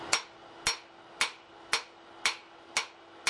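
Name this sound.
hammer on anvil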